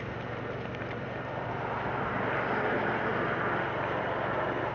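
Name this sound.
wind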